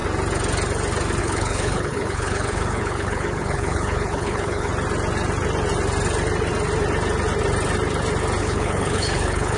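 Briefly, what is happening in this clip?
Massey Ferguson 245 tractor's three-cylinder diesel engine running steadily under load while pulling a seed drill, heard close up from the driver's seat; the engine note rises slightly a couple of times.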